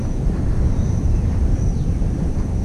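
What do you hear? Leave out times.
Wind buffeting the microphone with a steady low rumble, with faint bird chirps in the background.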